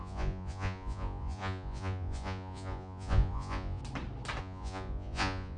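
A jump rope slapping a concrete floor as it is turned backwards, with sneakers landing: an even run of sharp taps about three a second, one a little louder near the end.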